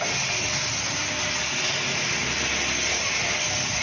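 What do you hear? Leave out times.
High-pressure water jet from a car-wash pressure washer spraying a van's wheels and underbody, a steady hiss of spray.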